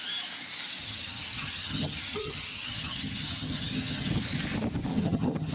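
Thin whine of 1/8-scale electric RC motorcycles racing round the track, faintly rising and falling over a steady hiss. From about four and a half seconds in, wind rumbles on the microphone and becomes the loudest sound.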